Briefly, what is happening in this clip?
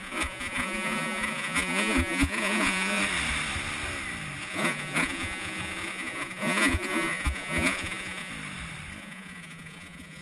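2011 Kawasaki KX250F's four-stroke single-cylinder engine revving up and down through the gears at race pace, the pitch rising and falling over and over.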